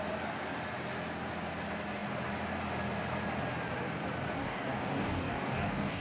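Rába-Steiger articulated tractors' diesel engines running steadily as the tractors drive along the road, a continuous engine drone.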